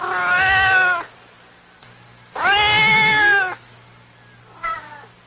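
Kitten meowing: two drawn-out meows of about a second each, then a short, weaker meow near the end.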